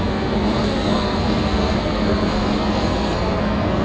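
Steady mechanical drone with a low, even hum and no change in loudness, with a faint high tone that fades out about three and a half seconds in.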